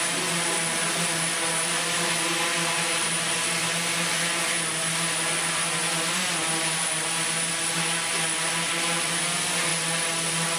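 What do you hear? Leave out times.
Large six-rotor camera drone in flight, its propellers giving a steady many-toned hum whose pitches drift slightly up and down as the pilot holds and shifts its position.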